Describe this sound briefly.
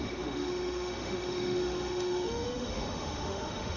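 Hiroden streetcar pulling away, heard from inside the car: its electric traction motors give a steady tone.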